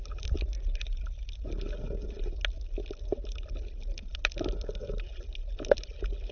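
Underwater ambience: gurgling water with many scattered sharp clicks over a steady low rumble.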